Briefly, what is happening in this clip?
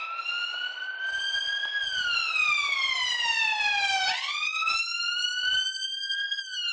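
Emergency vehicle siren wailing.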